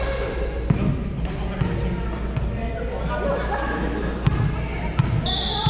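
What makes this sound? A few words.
volleyball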